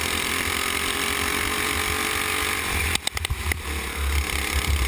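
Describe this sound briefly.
Racing kart engine heard from onboard at speed, its pitch rising and falling as the driver accelerates and lifts through corners.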